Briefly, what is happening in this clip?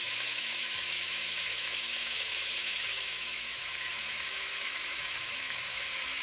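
Cubes of beef searing in very hot sunflower oil in a stainless steel pan.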